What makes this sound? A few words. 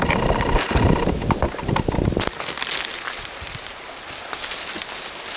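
wind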